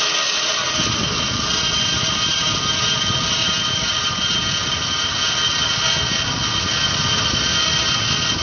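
DIY CNC router's spindle running at speed while its small bit routes into a wooden board: a steady high whine over a rough cutting noise, the low part of which comes in about half a second in.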